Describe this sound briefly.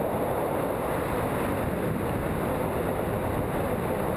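Steady rush of wind over a hang glider in flight, buffeting the frame-mounted camera's microphone.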